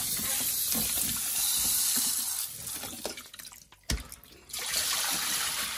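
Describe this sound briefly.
Tap water running and splashing into a stainless steel bowl of potatoes in a kitchen sink while hands scrub them clean.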